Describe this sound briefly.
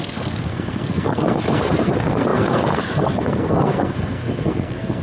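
Motorcycle carrying four riders on the move: heavy wind buffeting on the microphone over the running engine.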